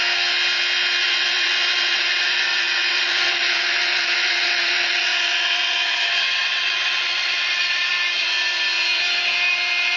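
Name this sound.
CNC mill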